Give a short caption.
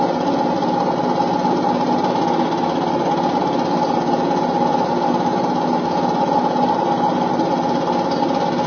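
Film projector running: a steady, rapid mechanical clatter over a motor hum.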